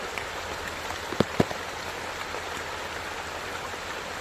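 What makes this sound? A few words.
rain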